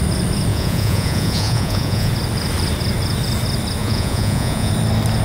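Night insects chirping: a steady, high, fast-pulsing trill, with a second fainter high-pitched insect, over a faint low rumble.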